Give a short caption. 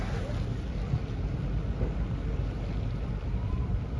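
Wind buffeting the microphone: a steady low rush of outdoor wind noise.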